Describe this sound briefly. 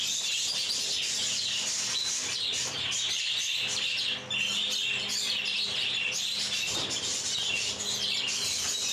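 Many budgerigars chattering together in a dense, unbroken chirping.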